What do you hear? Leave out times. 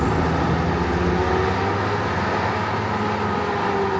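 Clark Michigan 475B wheel loader's big diesel engine running hard while loading a dump truck, with a whine that rises and falls.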